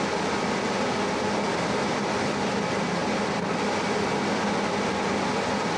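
Variable-speed electric blower running steadily, a constant rush of air with a low hum underneath.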